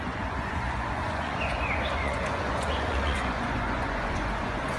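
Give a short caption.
10-inch electric scooter with a brushless motor being ridden: a steady noise of tyres rolling on pavement, with the motor itself hardly heard.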